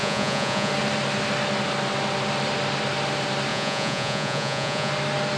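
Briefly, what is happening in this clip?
New Holland FR9060 self-propelled forage harvester chopping maize with a Kemper 460 header: a steady mechanical whine over a broad rushing noise.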